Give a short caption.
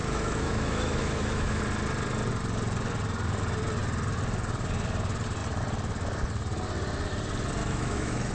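Quad bike (ATV) engine running close to the microphone, its pitch rising and falling as the throttle is opened and eased over rough ground.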